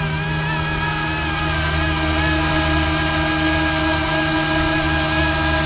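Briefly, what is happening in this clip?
Electric RC scale Coast Guard Jayhawk helicopter in flight.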